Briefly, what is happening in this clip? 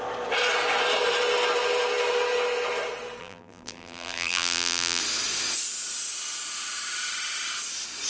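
A few knocks as a small metal piece is set on a metal-cutting bandsaw.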